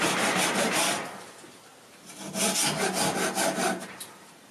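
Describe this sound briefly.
Small handsaw cutting at an angle into a wooden stick, a steady run of rapid back-and-forth rasping strokes.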